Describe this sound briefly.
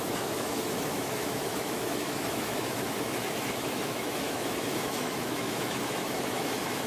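Steady, loud industrial machinery noise from a paint-shop production line.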